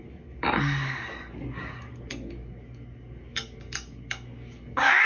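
Clear plastic Invisalign aligners being pushed onto the upper teeth, snapping into place with several small sharp clicks. A short strained vocal sound comes about half a second in and a loud breath out near the end.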